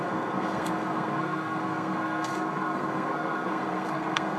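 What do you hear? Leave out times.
Steady electrical hum, with a few faint small clicks as a mini screwdriver works a screw out inside an opened iPhone 4.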